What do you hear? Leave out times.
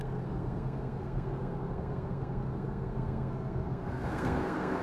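Car cabin noise while driving uphill: a steady low engine drone with road rumble.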